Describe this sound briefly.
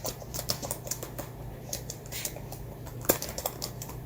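Typing on a computer keyboard: a faint, irregular run of key clicks as a sentence is typed out.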